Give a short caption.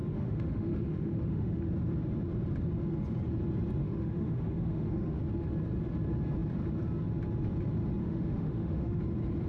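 Steady cabin noise inside a Boeing 777-300ER airliner: a deep, even rumble of engines and air that holds level throughout.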